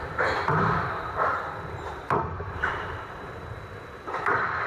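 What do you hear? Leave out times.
Squash rally.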